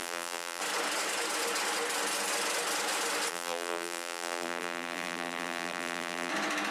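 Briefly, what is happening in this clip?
1K62 screw-cutting engine lathe running steadily, its gears whining in several level tones over a dense mechanical hiss.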